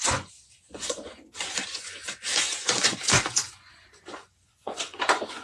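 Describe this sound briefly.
Rustling and crinkling handling noise from craft supplies being moved about, in irregular bursts.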